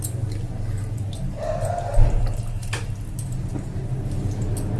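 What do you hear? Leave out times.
Water poured from a cup into a glass bowl of thick semolina batter and a steel spoon stirring it, the spoon clicking against the glass now and then.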